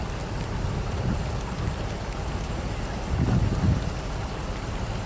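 Steady rain falling onto a flooded street, an even hiss. A brief low rumble rises over it about three and a half seconds in.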